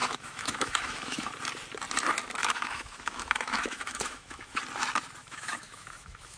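Softshell turtles scrabbling inside a plastic bucket: irregular scratching and light knocking as they shift against the plastic and against each other.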